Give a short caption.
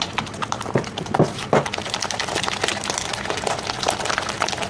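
Silicone spatula stirring and scraping a thick mix of icing sugar, soft butter and egg around a glass bowl: a steady run of small irregular scrapes and clicks.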